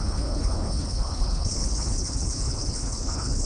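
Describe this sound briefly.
Cicadas in a steady high-pitched drone that swells a little a few times, over a low wind rumble on the microphone.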